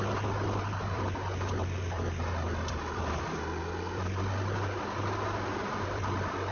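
Ferrari 308 GTSi's V8 engine droning steadily under way, heard from inside the cabin with road noise; the low engine note breaks briefly about three and a half seconds in.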